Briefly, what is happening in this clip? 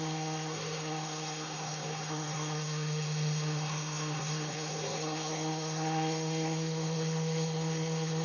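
Compressed-air Tesla turbine generator running steadily at high speed: a steady gear whine from its RC-car gears over a hiss of air rushing through the turbine.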